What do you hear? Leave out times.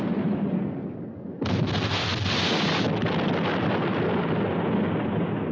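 Heavy explosions, each breaking in suddenly and rolling on into a long rumble.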